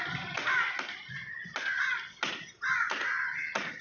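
A heavy cleaver chopping trevally into chunks on a wooden block: about six sharp chops, roughly two-thirds of a second apart. Crows are cawing between the chops.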